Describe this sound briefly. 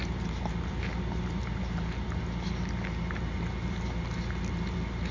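Maltese mother dog licking her newborn puppy clean: scattered faint licking and mouthing clicks over a steady low hum.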